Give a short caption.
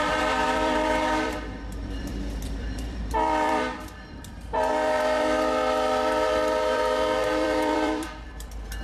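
Diesel locomotive air horn sounding the grade-crossing signal: two long blasts, a short one, and a final long blast, the warning for a train approaching a road crossing. A steady low diesel engine rumble runs underneath.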